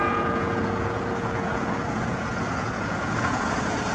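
A tower bell struck once, ringing and fading away over about two seconds, over steady street traffic noise.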